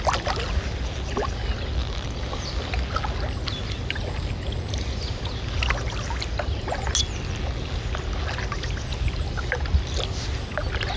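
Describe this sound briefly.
Kayak being paddled on calm water: small splashes and drips from the paddle, with scattered light clicks and knocks, over a steady low rumble.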